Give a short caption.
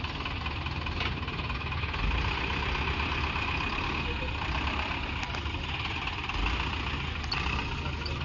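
Diesel engine of a heavily loaded truck running as it drives slowly over a steel ferry ramp and up a rough road. Several sharp clunks sound along the way.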